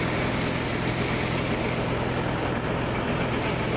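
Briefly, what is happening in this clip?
Paddy thresher running steadily and loudly while bundles of paddy are fed by hand into its drum: a continuous mechanical roar over a steady low hum.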